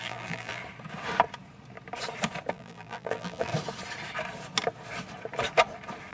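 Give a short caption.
Hand working plastic parts inside a 3D printer's enclosure.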